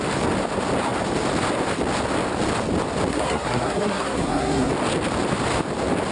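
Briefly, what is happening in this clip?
Steady wind rush on a microphone mounted on a Honda ST1100 Pan European touring motorcycle cruising at motorway speed.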